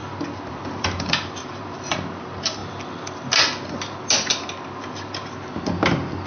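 Scattered light clicks and knocks of hard plastic and metal parts as the mini PC's compute module is seated and pressed down into its chassis by hand. Two sharper clicks come a little past the middle.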